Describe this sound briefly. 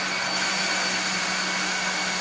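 Countertop electric blender switched on and running steadily, whirring as it mixes a thin liquid batter.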